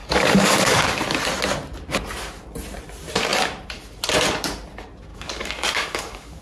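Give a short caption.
Crinkly plastic snack wrappers rustling as they are handled.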